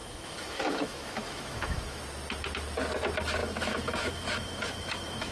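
Light clicks and knocks of a plastic oil funnel being pulled from the engine's oil filler and handled under the hood, with a quick run of clicks in the middle, over a low steady hum.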